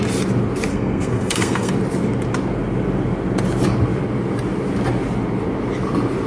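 Paper microwave popcorn bag crinkling and rustling in the hand as it is laid on the microwave's glass turntable, a handful of short crisp crackles in the first few seconds over a steady low hum.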